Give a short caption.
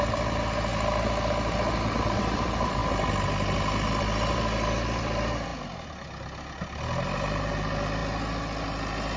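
JCB 3DX backhoe loader's diesel engine running steadily as the machine works soil with its front loader bucket.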